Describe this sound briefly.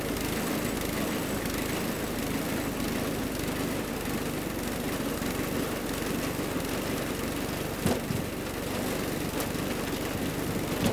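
A machine hums steadily with several fixed tones.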